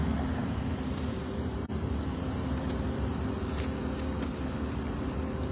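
Steady low mechanical hum with a few faint held tones, a motor or engine running, under general outdoor noise.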